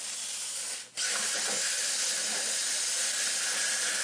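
Miller Spectrum 375 Extreme air plasma cutter cutting through a rusted steel mower deck: a loud, steady hiss of air and arc. It cuts out for an instant about a second in, then comes back louder and holds steady.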